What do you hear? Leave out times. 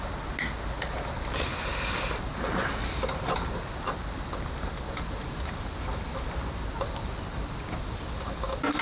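Hand tools being handled on a garage floor: a few sharp, light metallic clinks of steel spanners.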